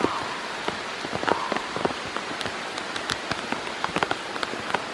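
Steady rain falling, with many separate drops landing close by as sharp ticks.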